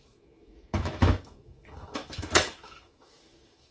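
Hard clunks and knocks of a countertop kitchen appliance being handled, in two loud bursts about a second apart, then a light click from its control-panel buttons near the end.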